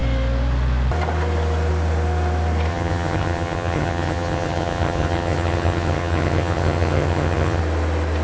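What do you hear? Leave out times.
Avant 750 compact loader's diesel engine running steadily under load while its toothed bucket scrapes and crunches through gravel and soil.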